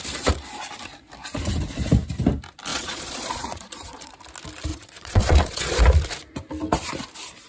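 Plastic wrapping rustling and crinkling as a UPS in its plastic bag and polystyrene foam packing is pulled out of the box, with dull handling knocks in two clusters, about one and a half seconds in and again around five and a half seconds in.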